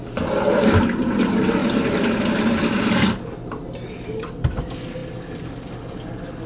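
Water gushing for about three seconds, starting about half a second in and cutting off suddenly, as standing water is taken out of a backed-up kitchen sink; a few faint knocks follow.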